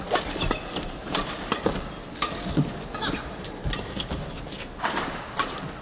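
Badminton rally: rackets striking the shuttlecock in a quick exchange, sharp hits about a second apart, the loudest ones coming late, with brief shoe squeaks on the court floor.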